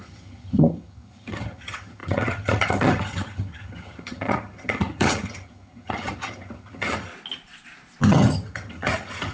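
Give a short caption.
Hand tools and small metal parts clinking and knocking against a 727 TorqueFlite transmission case while the shifter linkage seal is changed by hand.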